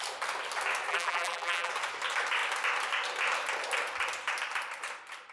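Audience applauding, a dense patter of many hands clapping that fades away near the end and then cuts off.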